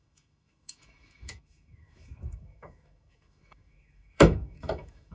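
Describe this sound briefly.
Old steel padlock and its key being handled and worked over a bench vice: small metallic clicks and rattles.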